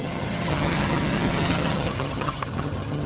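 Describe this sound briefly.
Electric snow bike passing close by.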